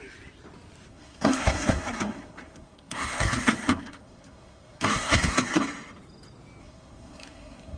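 An auto-rickshaw's small engine being cranked three times, about a second each, without catching, then a fainter fourth try near the end.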